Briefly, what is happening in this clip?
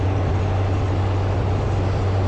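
Motorcycle riding at a steady speed: a constant low engine drone under an even rushing noise of wind and road.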